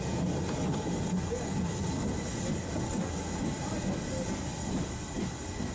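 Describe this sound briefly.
LMS Ivatt Class 2MT steam tank locomotive No. 41312 drawing near and passing close by, its wheels clattering over the rail joints.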